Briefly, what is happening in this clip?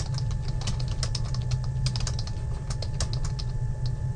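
Typing on a computer keyboard: irregular key clicks coming in quick runs with short pauses, over a steady low hum.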